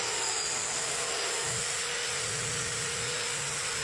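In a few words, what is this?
electric sander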